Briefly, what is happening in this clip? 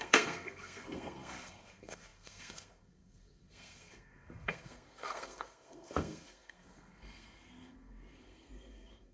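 A person with a cold sniffing and snorting, with a few sharp knocks.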